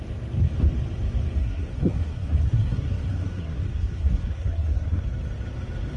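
Nissan Frontier pickup's V6 engine idling and pulling away slowly with a small camper trailer in tow, a steady low rumble with a few brief low thumps.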